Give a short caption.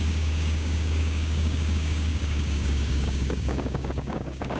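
Cessna 185's piston engine and propeller running at taxi power, heard from inside the cabin as a steady low drone.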